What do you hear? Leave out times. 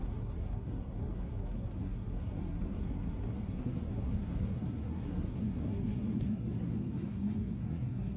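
Freight train of covered sliding-wall wagons rolling past at close range, a steady heavy rumble of steel wheels on rail.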